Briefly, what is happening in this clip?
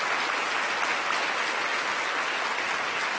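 A large crowd applauding.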